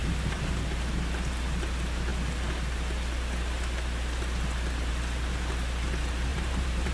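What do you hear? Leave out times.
Steady rain falling.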